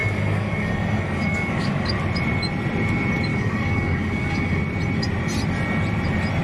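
Farm tractor running steadily under load while pulling an anhydrous ammonia applicator toolbar and nurse tanks across a field, heard from the cab: a constant engine drone with a steady high whine over it.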